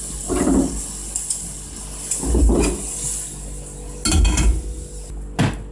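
Pumpkin wedges sizzling in oil in a frying pan, with metal tongs scraping and clattering against the pan four times as the pieces are turned, ending with a sharp tap.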